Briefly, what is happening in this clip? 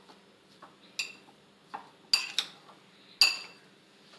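Metal spoon clinking against a glass bowl while mixing mashed potato filling: about nine sharp clinks at irregular intervals, each with a brief ringing of the glass.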